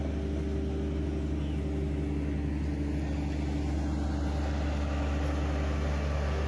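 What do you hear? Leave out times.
Diesel engines of road-construction machines, a Hamm HD 13 tandem roller and an asphalt paver, running steadily: a loud, deep, unbroken hum with a steady higher drone on top, growing slightly louder.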